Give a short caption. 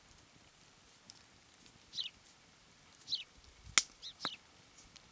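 Small birds chirping.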